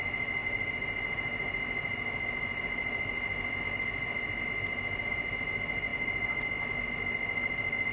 Sound effects > Other mechanisms, engines, machines
Máy Xoáy Đậu Nành - Machine To Fu Bean
Machine for make tofu. Record iPhone 7 Plus smart phone. 2025.01.28 06:16
tofu, machine